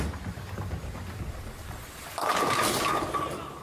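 A bowling ball rolling down a wooden lane with a low rumble, then about two and a half seconds in the crash of the ball hitting the pins and the pins clattering, fading toward the end.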